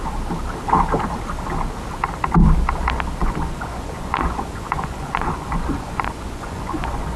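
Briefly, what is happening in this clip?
Water lapping and ticking against a kayak's hull in small, irregular drips and slaps.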